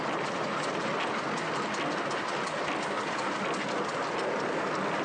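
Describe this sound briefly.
Ride-on miniature steam railway train running steadily along the track, heard from aboard the passenger car, its wheels clicking over the rail joints.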